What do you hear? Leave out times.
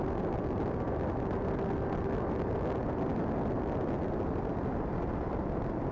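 Sport motorcycle cruising at a steady speed: heavy wind rush over the microphone with a steady engine tone underneath.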